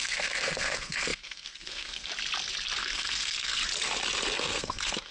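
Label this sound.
water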